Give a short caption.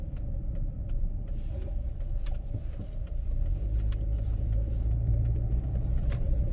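Car driving, heard from inside the cabin: a steady low rumble of engine and road noise.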